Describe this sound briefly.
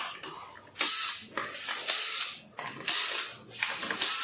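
Cordless drill-driver backing screws out of an electric scooter's metal deck plate.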